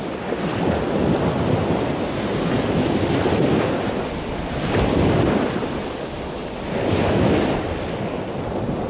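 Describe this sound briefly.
Ocean-wave ambience.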